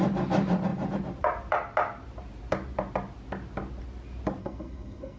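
Small neodymium magnetic balls clicking and snapping against one another as the model's walls are pressed and adjusted by hand: a dense clatter of clicks at first, three loud sharp clicks about a second in, then scattered single clicks.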